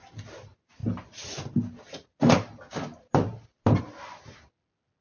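Folded cotton saree being handled and set down on a table: a run of short cloth rustles and soft thumps, about six in all, stopping short near the end.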